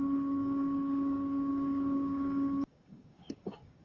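A steady, low-pitched tone held for about three seconds without wavering, then cut off suddenly, followed by two faint clicks.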